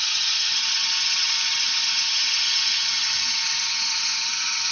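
Small electric motor and worm-gear drive of a 1950s Gilbert HO scale ALCO DL600 model locomotive running steadily on the bench, a thin high whine over a constant hiss. The freshly oiled and greased mechanism turns freely, a nice running motor.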